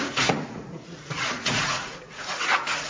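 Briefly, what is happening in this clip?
Hand plane shaving a wooden board, stroke after stroke.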